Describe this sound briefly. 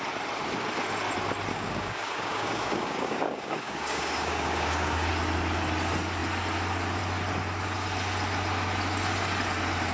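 Heavy diesel engines of earthmoving machines (dump trucks and a bulldozer) running steadily with a deep, even drone.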